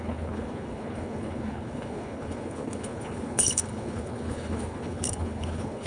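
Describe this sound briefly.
Screws being threaded by hand into metal retaining clips on a plastic splash shield, giving a few scattered light clicks and scrapes over a steady low hum.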